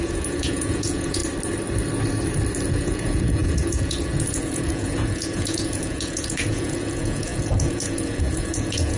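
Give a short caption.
Bathroom mixer tap running a thin stream of water into a ceramic basin: a steady trickle and splash with faint irregular ticks.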